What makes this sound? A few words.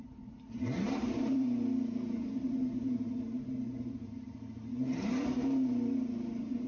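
car exhaust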